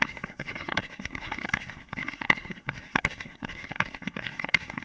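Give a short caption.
A runner's footfalls on pavement.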